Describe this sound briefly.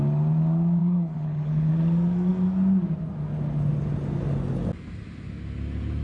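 Car engines: a car drives past briefly.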